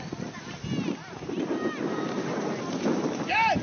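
Voices calling and shouting across an outdoor soccer field, too distant to make out words, with one louder shout near the end, over a low rumbling background noise.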